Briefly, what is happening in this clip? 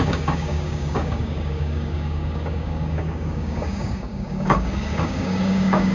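Heavy diesel earthmoving machinery running steadily.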